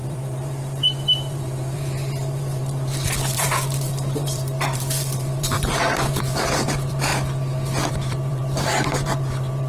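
Knocks and rustling from a webcam being picked up and handled, in irregular bumps with the loudest about six seconds in, over a steady low hum. Two short high beeps sound about a second in.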